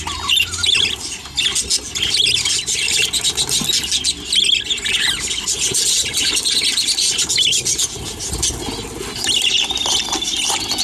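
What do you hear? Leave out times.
Budgerigars squawking and chattering in rapid, harsh calls.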